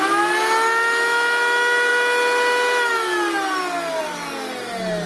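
Sturm P1015 1.5 kW electric planer motor and cutter drum running with no workpiece. It spins up to a steady high whine in about a second, then is switched off about three seconds in and winds down with a slowly falling pitch.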